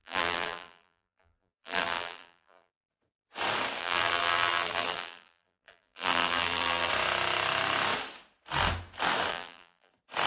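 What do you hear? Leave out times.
Bosch UniversalHammer 18V cordless SDS-plus rotary hammer hammer-drilling.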